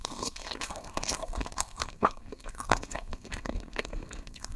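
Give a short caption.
Close-miked eating sounds of soft, cream-layered crepe cake being chewed: a dense, irregular run of mouth clicks and smacks.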